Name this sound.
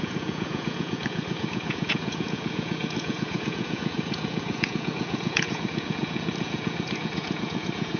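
engine rumble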